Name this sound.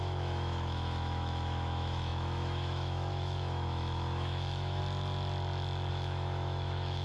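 pickup truck engine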